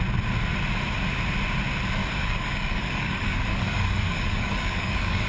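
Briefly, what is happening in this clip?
Twin engines and pusher propellers of a Lockwood Aircam drone steadily through a float-mounted action camera, with wind noise over them.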